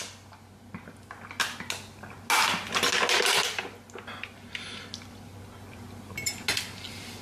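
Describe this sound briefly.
Thin plastic water bottle crinkling and crackling in the hand while someone drinks from it.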